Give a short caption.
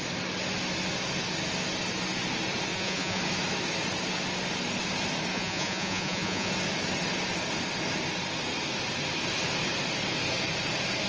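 An automatic continuous sugar-coated popcorn machine running: steady machine noise with a low, even hum.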